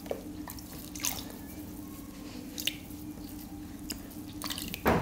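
Wet sounds at a potter's wheel: hands dipping into a bucket of throwing water, with scattered faint drips and a louder splash near the end, over a faint steady hum.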